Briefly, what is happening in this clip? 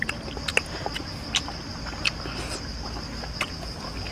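Insects drone steadily in a high, even band. Over them come frequent sharp clicks and small taps at irregular intervals, from eating with chopsticks from a small cup.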